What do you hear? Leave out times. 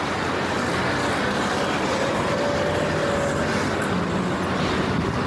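A car passing along the street.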